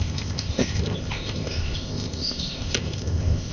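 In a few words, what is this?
rooster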